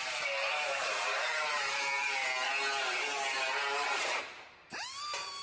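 Air cut-off tool with a thin abrasive wheel slicing through a new sheet-steel rocker panel section: a loud whine that wavers in pitch as the wheel bites, with a hiss of grinding. Past four seconds it lets off briefly, then spins up again with a quickly rising whine that settles on one steady note before cutting resumes.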